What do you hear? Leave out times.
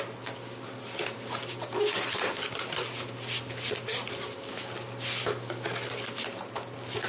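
Cardboard retail box opened by hand: the inner box slides out of its sleeve and the flaps fold open, with irregular scrapes, taps and knocks of card.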